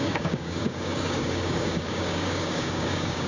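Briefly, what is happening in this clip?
Hyundai R290LC-9 crawler excavator working a coal pile: its diesel engine runs steadily under load with the hydraulics, and there are a few sharp knocks as the coaling bucket digs into the coal.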